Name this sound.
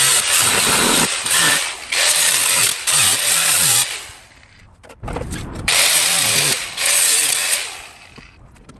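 power tool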